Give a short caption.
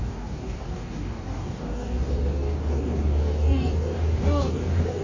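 City park ambience.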